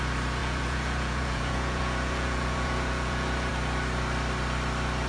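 Steady low machine hum: a constant drone that does not change or break.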